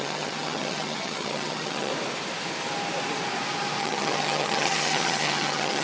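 Go-karts running on a track under a steady rushing noise; from about two and a half seconds in one kart's engine note comes through, falling slightly in pitch as it passes.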